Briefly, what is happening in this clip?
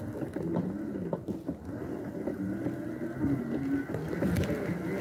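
Electric drive motors of an Extreme X8 power wheelchair whining as it drives over rough forest ground.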